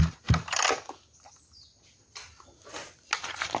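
Three sharp clicks in the first second, then a few fainter clicks near the end: hands working the controls of a small 20 cc two-stroke brush cutter while readying it to start.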